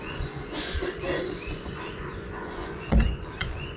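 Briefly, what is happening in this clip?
A few sharp clinks and knocks of metal against glass and aluminum as a metal stirrer and a hand injector are worked in a glass cup of melted plastisol and set on an aluminum lure mold.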